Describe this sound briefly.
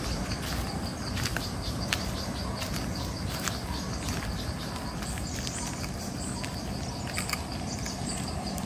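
Tropical forest ambience: a steady high insect trill throughout.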